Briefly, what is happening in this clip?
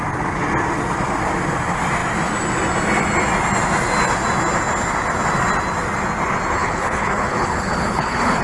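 Small electric RC airplane's motor and propeller in flight overhead: a distant high whine that drifts slowly up and down in pitch over a steady low rumble.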